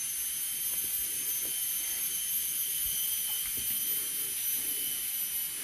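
Steady high-pitched drone of forest insects, with faint footsteps on a dirt trail underneath and a sharp click just before the end.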